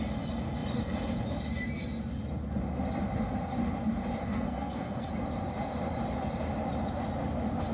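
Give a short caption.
Crawler bulldozer working, its diesel engine running steadily under a continuous squeal and clank of its steel tracks.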